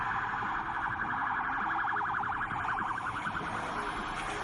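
Tram passing close by, with a shrill, fast-pulsing trill from the tram that fades out about three seconds in, over the steady rumble of its running on the rails.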